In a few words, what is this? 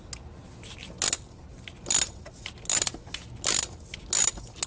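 ratchet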